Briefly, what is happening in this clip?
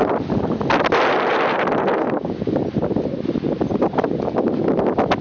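Heavy wind buffeting the microphone of an off-road vehicle riding a rough dirt trail, with the vehicle's running noise and frequent knocks and rattles from bumps.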